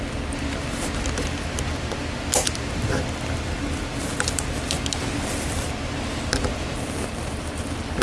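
Small clicks of the steel parts of a Maxim MG08 machine-gun lock being fitted by hand during reassembly, with one sharp click about two and a half seconds in and a few fainter ones after.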